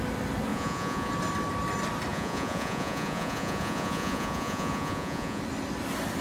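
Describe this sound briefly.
Horizontal hydraulic baler running: a steady mechanical drone with a low hum and a faint higher whine that comes and goes.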